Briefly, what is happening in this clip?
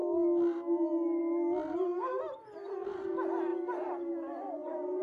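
Wolves howling in chorus: several long, overlapping howls held at different pitches, some gliding up and down.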